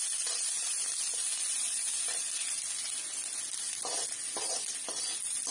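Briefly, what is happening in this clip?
Sliced onions sizzling in hot oil in a steel kadai while a metal spatula stirs and scrapes them, with scattered clinks of metal on the pan.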